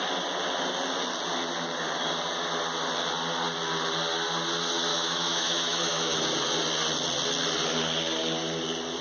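Speedway bikes' 500cc single-cylinder methanol engines racing around the track, their note wavering as they are throttled through the bends. The bikes get louder as they pass close about five seconds in, then fade a little as they pull away near the end.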